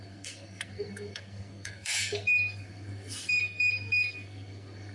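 Tefal electric fryer's control panel beeping as it is set: one short high beep, then three quick beeps at the same pitch. They follow a few light clicks and a short, loud clatter about two seconds in, over a low steady hum.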